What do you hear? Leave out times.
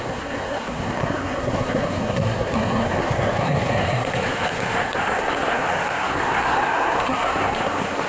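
00 gauge model diesel locomotive and coaches running past on the track: a steady motor hum and wheels rumbling on the rails, growing louder as the train comes by, with a couple of sharp clicks.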